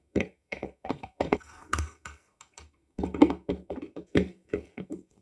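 Hard plastic toy horse figurines tapped and knocked along a laminate floor, hooves clacking in an irregular run of sharp taps with a short pause about halfway.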